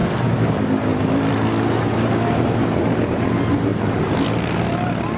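ATV engines running hard at high revs as quads drive through a deep mud pit, with the pitch shifting a little as the throttle changes.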